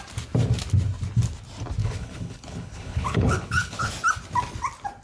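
One-week-old Golden Retriever puppies squeaking and whimpering as they crawl over each other, a run of short high rising squeaks in the second half, with a few soft knocks earlier.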